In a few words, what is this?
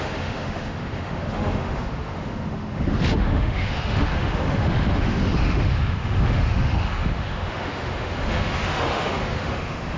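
wind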